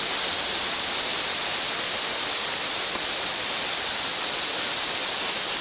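Steady rushing water, an even high hiss that holds without change.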